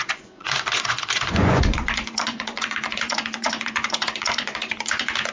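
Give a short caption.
Fast typing on 60% mechanical keyboards with optical switches.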